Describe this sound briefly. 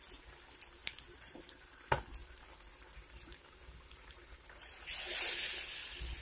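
Egg bajjis deep-frying in hot oil in a steel kadai.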